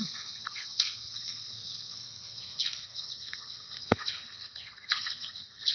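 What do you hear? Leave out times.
A steady high-pitched insect chorus, broken by a few sharp clicks.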